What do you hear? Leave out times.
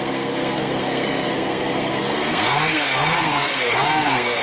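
Kisan Kraft two-stroke chainsaw engine running.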